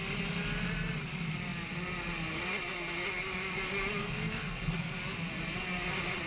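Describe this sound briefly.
Two-stroke racing kart engine running hard through a lap, its pitch climbing as it accelerates and falling back as it slows for the corners, over and over, heard from onboard the kart.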